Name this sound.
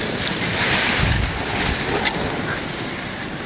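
drift ice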